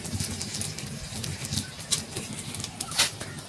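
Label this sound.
clicks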